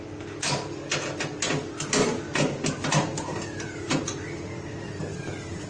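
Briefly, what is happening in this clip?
Screwdriver working a screw on the sheet-metal cover of an air conditioner unit: a run of irregular sharp clicks and taps, over a steady low hum.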